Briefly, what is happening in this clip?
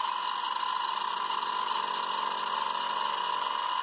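Benchtop milling machine's spindle motor: a few sharp clicks.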